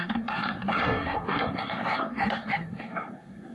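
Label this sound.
plastic handling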